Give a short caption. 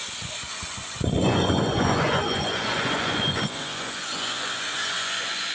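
Electric angle grinder cutting into concrete or masonry, raising thick dust, with a steady high whine.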